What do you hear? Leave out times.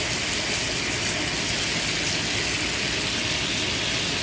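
Grouper fillets sizzling in lemon butter in a frying pan, a loud, even, high sizzle.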